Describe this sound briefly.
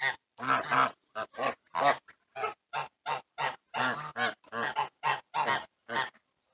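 Domestic geese honking.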